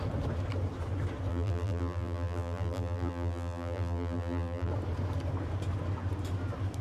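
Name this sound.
boat engine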